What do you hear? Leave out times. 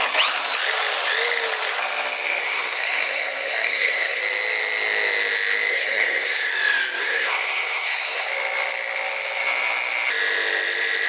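A few short knocks.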